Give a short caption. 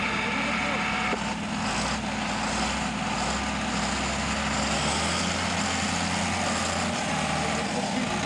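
Big John Deere tractor's diesel engine running at low revs after a pull, its note shifting a few times, with voices in the background.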